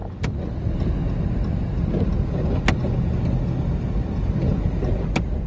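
Ram 5500 trash truck driving on a snow-covered road: a steady rumble of engine and tyres, with three sharp ticks at even intervals.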